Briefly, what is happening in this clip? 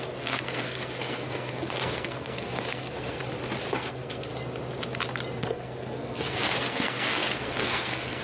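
Plastic trash bags, plastic wrap and cardboard rustling and crinkling as gloved hands rummage through a dumpster, in irregular bursts, over a steady low hum.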